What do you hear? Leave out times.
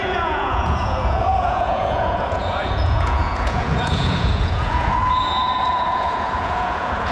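Indoor volleyball play in a reverberant sports hall: the ball is struck and thuds on the floor again and again, sneakers give short high squeaks on the court, and players call out.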